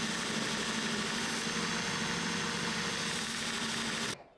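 Belt grinder running, its abrasive belt grinding a steel pommel and throwing sparks: a steady hiss with a faint motor hum. It cuts off suddenly near the end.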